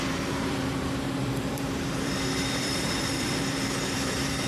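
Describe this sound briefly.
TIG welding arc burning continuously on schedule 10 stainless steel pipe: a steady hiss over a constant hum.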